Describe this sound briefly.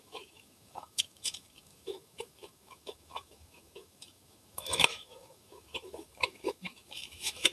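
Close-miked chewing and wet mouth sounds of someone eating rice and fish with their fingers, with many small clicks and smacks.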